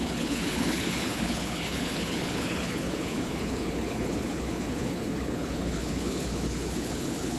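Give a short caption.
Automatic car wash heard from inside the car cabin: a steady rush and rumble of water spray and wash machinery.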